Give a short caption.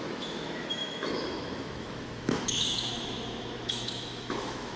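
Tennis rally on an indoor hard court: racquet strikes and ball bounces, each a sharp pop echoing in a large hall, with short high squeaks of tennis shoes. A steady low hum runs underneath.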